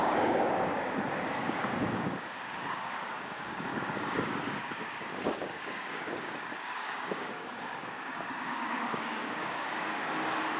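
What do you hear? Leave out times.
Emergency vehicle going by with engine and road noise.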